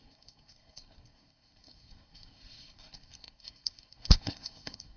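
Chocolate Labrador puppies' claws pattering and clicking on concrete paving slabs, with one loud sharp knock about four seconds in.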